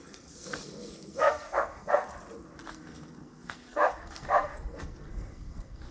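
A dog barking in short single barks: three in quick succession, then two more about two seconds later.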